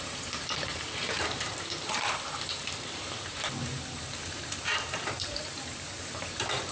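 Battered paneer pieces deep-frying in hot oil: a faint, steady sizzle with scattered sharp crackles and ticks.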